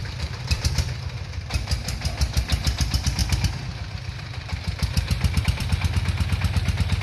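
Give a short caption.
Single-cylinder diesel engine of a three-wheeled tractor dump truck running with a rapid, even knocking beat.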